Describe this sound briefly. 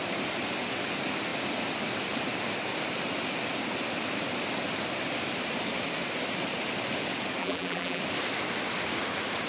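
A fast mountain stream cascading over rocks, a steady rushing of water.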